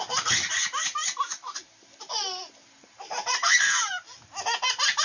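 Young children laughing in several high-pitched fits, a toddler's laughter among them, with short squealing peaks and brief pauses between bouts.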